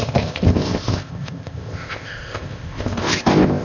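Handling of heavy plastic crash-pad covers: scattered rustles and knocks, with a louder cluster of knocks a little after three seconds in.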